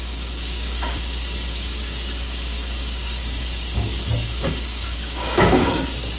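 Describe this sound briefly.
Kitchen faucet running steadily into a stainless sink.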